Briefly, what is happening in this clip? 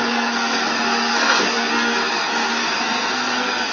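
Dump truck's diesel engine running as the truck creeps past close by: a steady engine sound.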